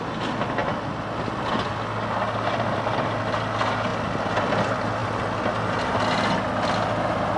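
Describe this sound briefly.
Bobcat T190 compact track loader's diesel engine running steadily as the machine travels on its rubber tracks and works its loader arms. Scattered clanks come from the machine throughout.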